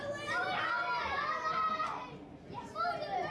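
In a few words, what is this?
children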